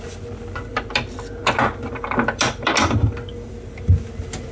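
Wooden flip-down steps being lifted up and clipped back in: a series of sharp clicks and knocks from the wood and the metal catches, loudest a little under two seconds in, with a dull thump near the end.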